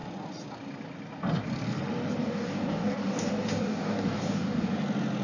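Manitou rough-terrain forklift engine running as it drives slowly across a steel weighbridge deck. The engine picks up sharply about a second in and then runs steadily, with a few short high ticks near the end.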